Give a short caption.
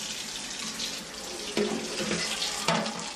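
Kitchen faucet running steadily into a stainless steel sink while a round metal pan is washed.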